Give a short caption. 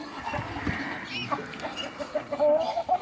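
A flock of domestic chickens clucking quietly as they feed.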